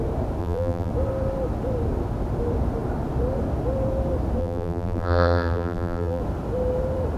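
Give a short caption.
A dove cooing a low hooting phrase over and over.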